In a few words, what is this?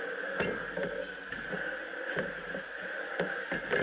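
cutlery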